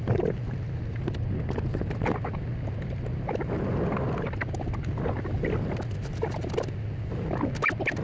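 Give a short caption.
Old cabinet sewing machine stitching cloth: irregular clicks and short squeaks from the mechanism and the fabric being fed.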